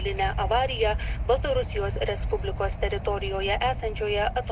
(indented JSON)
{
  "title": "Utena, Lithuania, emergency alarm system test",
  "date": "2021-05-12 15:00:00",
  "description": "Sirens in the city. Civil protection/emergency alarm system test. I went closer to sound source (siren) with my son We took a FM radio and recorded all alarms and radio warnings. This was some kind of alarm training for possible nuclear incident in Belorusian power plant.",
  "latitude": "55.50",
  "longitude": "25.64",
  "altitude": "131",
  "timezone": "Europe/Vilnius"
}